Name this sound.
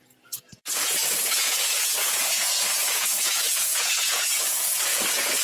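water jet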